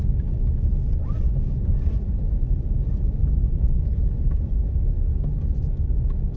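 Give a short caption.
Haval Jolion driving, heard from inside the cabin.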